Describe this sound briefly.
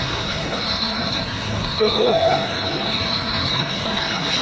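Nature ambience of insects trilling, a high steady pulsing chirr.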